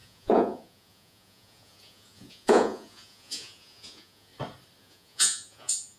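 Three darts hitting a dartboard about two seconds apart, each a sharp thud, the second the loudest. Near the end come two brief high scratchy sounds as the darts are pulled out of the board.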